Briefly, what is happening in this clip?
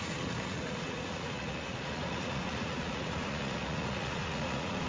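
John Deere S660 STS combine's diesel engine running steadily: a dense, loud drone with a faint steady whine above it.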